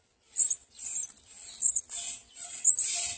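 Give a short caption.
Small birds chirping at a nest.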